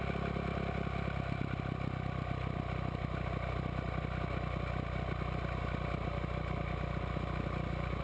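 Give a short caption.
Quad bike (ATV) engine running under way.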